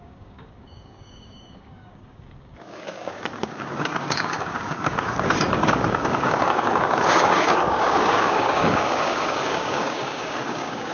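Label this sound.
skateboard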